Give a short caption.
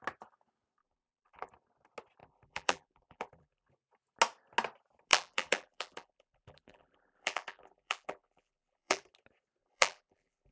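Sharp clicks and snaps of a Chromebook's bottom cover being pressed down along its edges, its clips seating. The clicks come irregularly, some in quick clusters.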